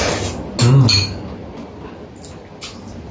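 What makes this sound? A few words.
noodle slurping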